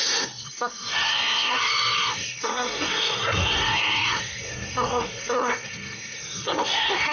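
Goat bleating repeatedly, about six calls of varying length, the longest held for over a second.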